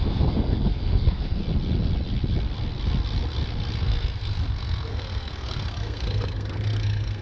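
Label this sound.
wind noise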